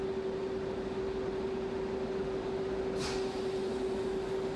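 Factory machinery running with a steady hum and one constant mid-pitched tone, with a short hiss about three seconds in.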